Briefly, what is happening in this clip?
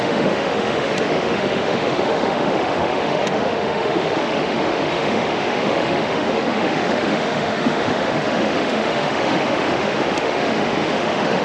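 Steady rushing of river rapids, white water pouring over and around rocks.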